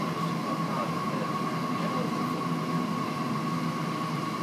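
Steady mechanical hum with a constant high whine running through it.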